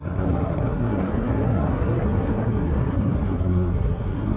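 Steady low rumble of vehicles running, cutting in suddenly a moment in and holding level without a break.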